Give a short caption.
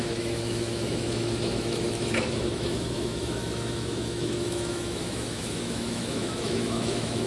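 Hydraulic scrap-metal baler's power unit running with a steady low hum while the ram pushes a compacted bale of metal turnings out of the discharge door.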